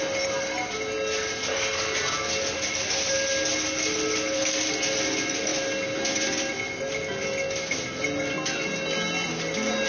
Casino Noise
Various noises recorded in casino's mixed together.
Casino-background, slot-machine